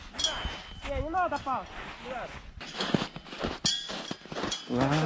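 Short wordless vocal calls from the hikers, rising and falling in pitch, in a few quick bursts. Scattered sharp steps and knocks come from boots on wet, packed snow.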